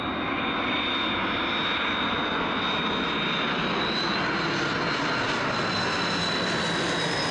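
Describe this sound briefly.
Airbus A330-200 jet airliner on final approach with its landing gear down.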